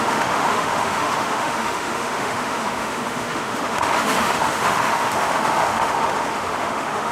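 Vehicle tyres rolling steadily over a gravel road, giving an even hiss with a few light ticks about three and a half seconds in.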